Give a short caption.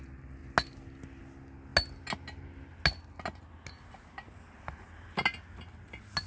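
Hammer blows on a hard surface during house building.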